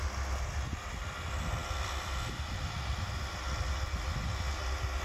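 Kubota farm tractor's diesel engine running steadily as it pulls a ridging implement through dry soil.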